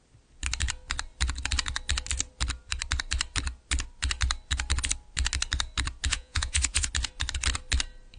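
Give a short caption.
Typing on a Cherry MX mechanical keyboard: short bursts of keystrokes with pauses between them.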